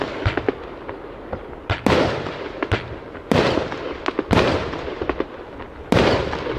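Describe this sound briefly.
Argento Opal 30 mm 13-shot firework cake firing.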